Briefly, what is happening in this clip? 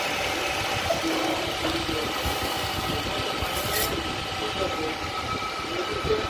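Metal-spinning lathe running while a hand-held tool is pressed against a spinning aluminium disc, forming it over a mandrel into a bowl: a steady whine with frequent scraping and clicking from the tool on the metal.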